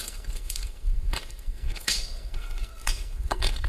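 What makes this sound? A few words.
firewood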